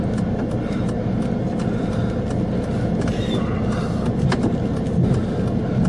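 Steady rush of strong wind around a car close to a tornado, with scattered sharp taps of rain and debris striking; one sharper tap about four and a half seconds in.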